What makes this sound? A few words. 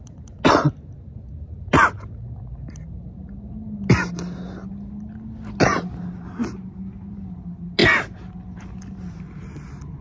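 cough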